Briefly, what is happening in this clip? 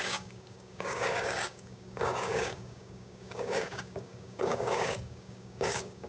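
Chef's knife blade scraping across a plastic cutting board in repeated strokes, pushing cubes of cheese off the board into a casserole dish.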